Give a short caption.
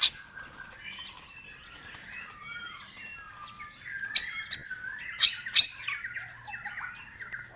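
Bali myna (Bali starling) singing.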